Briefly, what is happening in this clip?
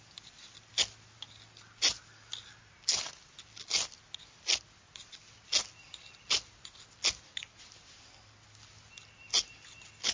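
Ferro rod scraped with the small blade of a Victorinox Hiker Swiss Army knife.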